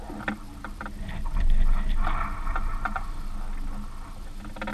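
Water slapping against the hull of a small aluminum fishing boat, with scattered knocks and clicks, a low rumble about two seconds in, and a brief louder burst near the end.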